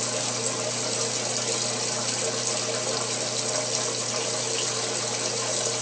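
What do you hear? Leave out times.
Top-loading washing machine running, a steady low motor hum under the sound of water moving in the tub.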